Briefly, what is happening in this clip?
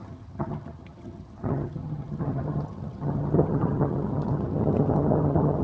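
A thunderclap in light rain.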